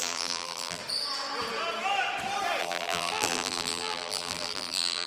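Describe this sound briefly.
A basketball bouncing on a hardwood gym floor as players dribble up the court during live play, with many short sharp bounces throughout. Voices of spectators and players call out under it, and the sound echoes in the gymnasium.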